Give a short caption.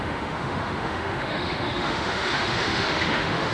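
A train running on rails.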